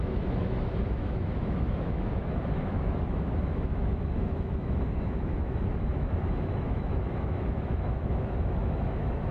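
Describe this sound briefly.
Boeing 767-300 airliner on landing approach, its twin jet engines making a loud, steady noise with a faint high whine.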